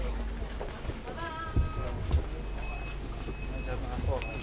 Bad Vilbel, Germany - Urban Train in the Frankfurt area
Frankfurt, Bad Vilbel Sud
Train arrival outside sound, entering the train and departing within the train.
Recorded with Zoom H6, Zoom Shotgun SGH-6 with wind muffler.